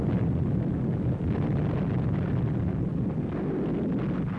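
Low, continuous rumble of naval gunfire and shell explosions, a dense wash of blasts without separate distinct shots, fading out near the end.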